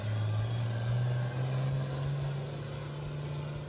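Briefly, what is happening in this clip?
International Harvester 66-series pulling tractor's engine running hard under load as it drags the weight-transfer sled.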